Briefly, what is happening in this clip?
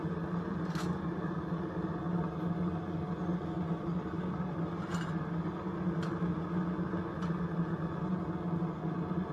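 Gas burner firing steadily into a small coffee-can furnace, a constant rushing noise, with a few sharp metallic clinks as the furnace lid and tongs are handled.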